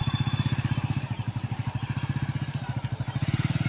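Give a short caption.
Single-cylinder commuter motorcycle engine running at low revs with an even chugging exhaust, fading as the bike moves slowly away over rough ground.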